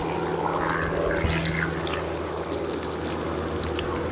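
Phantomgogo Commuter R1 electric scooter riding along: a steady low hum from its 450-watt brushless motor under tyre and wind noise on the asphalt.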